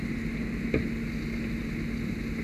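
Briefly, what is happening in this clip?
Fire engine's pump running with a steady hum under a hiss as a hoseline flows foam.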